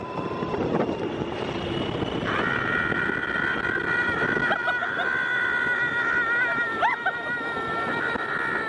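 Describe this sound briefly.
Riders screaming and whooping on a fast open-air Test Track ride vehicle, with wind rushing over the microphone and a high whine from the vehicle that rises and falls.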